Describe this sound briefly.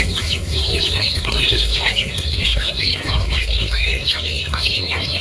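A flock of chicks and young ducks peeping: a continuous chorus of rapid, high, falling chirps.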